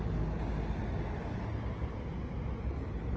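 Steady street traffic noise from cars on a city road.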